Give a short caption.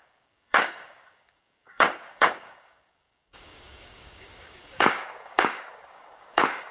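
Gunfire from competitors shooting pistols and a long gun.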